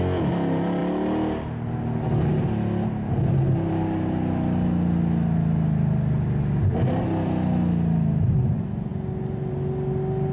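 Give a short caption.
Mercedes C63 AMG Black Series 6.2-litre V8 with an IPE aftermarket exhaust, heard from inside the cabin, pulling hard through the gears: the engine note climbs in pitch and drops back at each gear change several times, with steadier cruising stretches in between.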